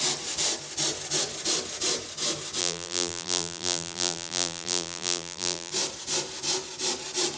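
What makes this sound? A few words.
handsaw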